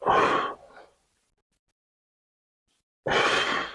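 A man's forceful exhalations of effort, two of them about three seconds apart, one with each pull of a seated resistance-band row.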